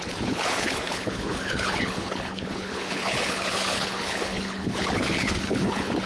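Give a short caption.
Wind buffeting the microphone in gusts, with choppy harbour water washing against the rocks, over a steady low drone.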